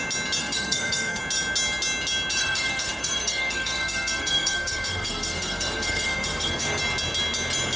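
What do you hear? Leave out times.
Level-crossing bell ringing in rapid, even strokes while an ALe 054 electric railcar passes over the crossing.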